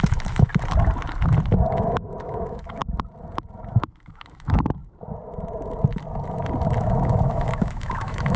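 Underwater sound through an action camera's housing as a freediver fins over a reef: a steady water rumble with many sharp clicks and crackles. It falls quieter for a couple of seconds around the middle, where the clicks stand out, then swells again.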